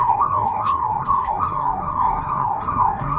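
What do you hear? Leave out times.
Ambulance siren sounding loud and close.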